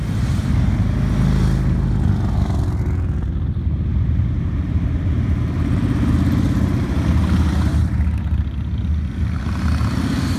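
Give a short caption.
A procession of cruiser and touring motorcycles riding past one after another, the deep engine rumble swelling and fading as each bike or small group passes.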